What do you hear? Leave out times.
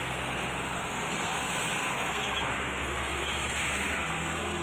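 Busy road traffic passing close by: diesel trucks and motorcycles running.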